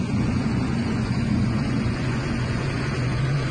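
Engine of a Terberg Zagro road-rail shunting vehicle running steadily under a dense low rumble. A steady low hum settles in about two and a half seconds in.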